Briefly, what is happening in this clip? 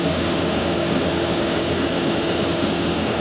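A steady hiss with a constant low hum underneath, even in level throughout, with no separate strokes or knocks.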